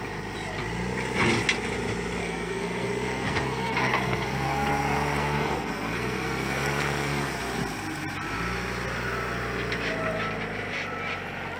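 Backhoe loader's diesel engine running under work, its engine speed stepping up and down several times as it digs and levels the ground.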